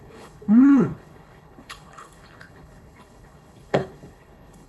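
A man's closed-mouth "mm" of enjoyment while eating, about a second in, its pitch rising and then falling. Light clicks of tableware, with a sharp click about four seconds in.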